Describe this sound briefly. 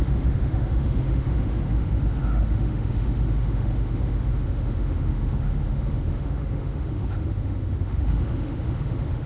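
Steady low rumble of a semi-truck's engine and road noise heard inside the cab while driving.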